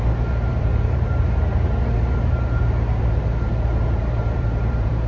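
Steady low rumble of city background noise with a faint steady whine over it, dropping off suddenly near the end.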